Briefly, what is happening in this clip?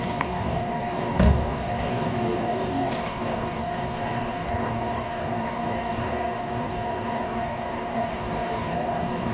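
A steady electrical hum made of several tones.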